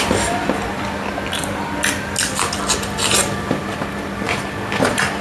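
Close-up mouth sounds of someone eating with his hand: wet chewing and smacking of a mouthful of rice and chicken, with irregular clicks as fingers gather rice on a stainless steel tray. A steady low hum sits underneath.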